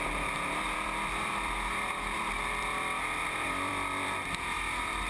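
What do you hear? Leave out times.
Dirt-track race car's engine running loudly at speed, heard from inside the cockpit along with road and wind noise.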